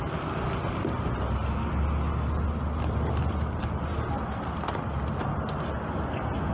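Steady outdoor background noise of road traffic, with a vehicle's low rumble swelling about one and a half seconds in and fading a couple of seconds later. There are two light knocks, one about half a second in and one about four and a half seconds in.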